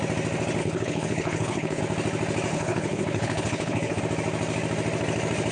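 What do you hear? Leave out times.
A vehicle engine running at a steady, even drone, with a hum that holds one pitch throughout.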